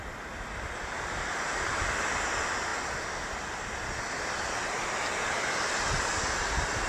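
M83 smoke grenade hissing steadily as it burns and pours out white smoke, the hiss slowly swelling and easing. A few soft low thumps near the end.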